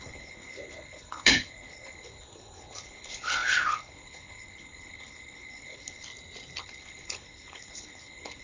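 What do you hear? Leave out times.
Two people eating.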